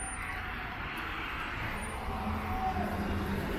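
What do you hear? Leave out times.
Street traffic noise with a passing bus.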